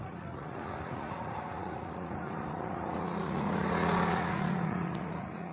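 A motor vehicle passing close by on a street: its engine hum grows to its loudest about three and a half seconds in, then fades, over steady traffic noise.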